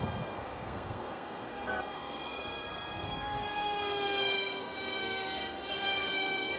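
Ultra micro RC foam jet's 8 mm electric motor with direct-drive prop, heard as a steady high whine overhead whose pitch shifts up and down in the second half as it flies past.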